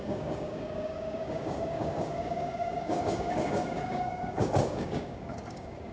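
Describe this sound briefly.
Electric metro train pulling away, its traction motor whine rising steadily in pitch as it accelerates, over the rumble of wheels on rail.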